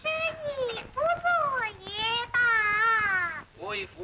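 A high voice singing a few long, drawn-out notes that slide up and down, the last and longest one wavering with vibrato.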